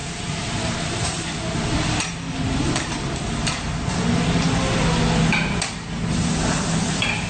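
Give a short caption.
Food sizzling on a teppanyaki steel griddle while metal spatulas scrape and tap against the hot plate, giving frequent sharp clicks over the steady sizzle.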